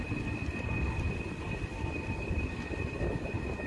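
Freight train of steel coil cars rolling past, its wheels rumbling and knocking over the rails, with a steady high-pitched squeal held throughout.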